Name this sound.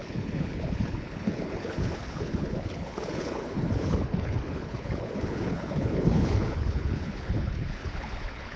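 creek water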